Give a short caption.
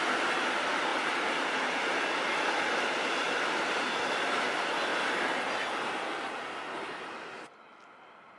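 A long intermodal freight train's wagons rolling past close by: a steady, loud noise of steel wheels on the rails.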